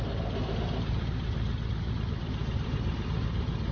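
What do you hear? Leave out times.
A 1942 Waco biplane's radial engine runs with a steady low hum.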